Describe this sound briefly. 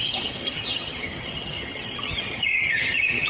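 Birds chirping.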